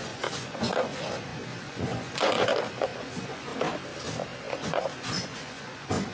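Wooden stacking-toy pieces knocking and clattering on a plastic seat tray, a handful of separate knocks, the loudest about two seconds in.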